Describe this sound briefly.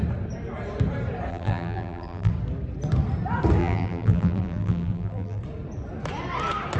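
A basketball being dribbled on a hardwood gym floor, with sneakers squeaking now and then and voices calling out, all echoing in the gym.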